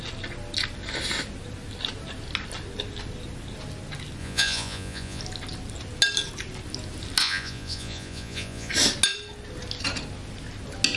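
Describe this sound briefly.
Close-miked mukbang eating: chewing and slurping of spicy boiled instant noodles.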